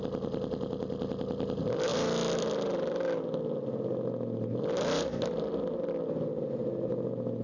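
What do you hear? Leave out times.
2015 Mustang GT's 5.0 L V8 through a Borla S-Type stainless cat-back exhaust with X-pipe, idling just after start-up with an aggressive, raspy tone.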